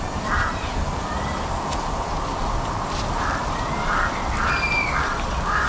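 Birds calling: a series of short calls, more frequent in the second half, over a steady background noise.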